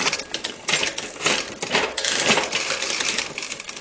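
SunTour XCE bicycle drivetrain turned by hand in a work stand: the chain runs over the spinning rear cogs with a stream of irregular clicks and rattles as the derailleur is shifted through the gears.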